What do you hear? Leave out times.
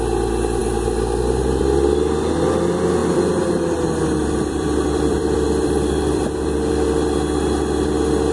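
Truck-mounted borewell drilling rig's engine running steadily under load.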